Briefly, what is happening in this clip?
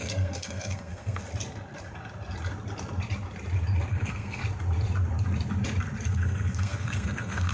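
Battery-powered Plarail toy freight train running around its plastic track: the small motor and gears whir steadily under a clicking rattle of wheels and cars. The sound swells and eases as the train circles the loop.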